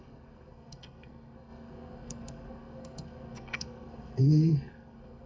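Scattered light computer mouse and keyboard clicks, a dozen or so spread irregularly. About three-quarters of the way through, a person's brief voiced hum lasting about half a second is the loudest sound.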